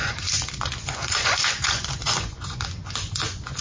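Packaging around a set of sticker sheets crinkling and tearing as it is pulled open by hand, in irregular sharp rustles.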